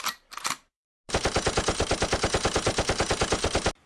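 Gunfire: two single shots, then after a short gap a long automatic burst of about nine rounds a second that cuts off abruptly.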